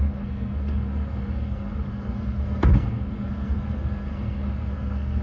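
Steady low electrical hum, with one sharp knock a little over two and a half seconds in that is the loudest sound.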